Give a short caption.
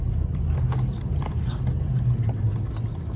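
Puppies eating dry kibble from a tray.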